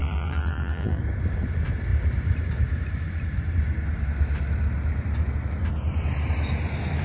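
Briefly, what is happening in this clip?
Preet 987 combine harvester running steadily as it works the field.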